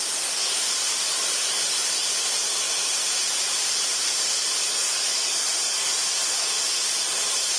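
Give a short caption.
Steam hissing loudly and steadily from a stationary steam tank locomotive as it vents steam at the platform.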